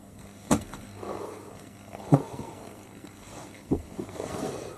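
A kitten moving about on cardboard boxes and papers: three short knocks about a second and a half apart, each followed by a little rustling.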